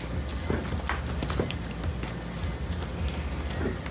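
Metal fork mashing soft roasted eggplant in an aluminium foil pan: faint, irregular light clicks and taps.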